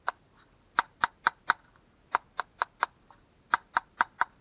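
Fingertip tapping on the small hard plastic cases of Bee*R rev limiter boxes, a fake and a real one, in quick groups of four taps, a group about every second. It is a test of how hollow each case sounds: the fake's nearly empty case gives a hollow, higher-pitched tap, while the real one, full of circuitry, sounds solid.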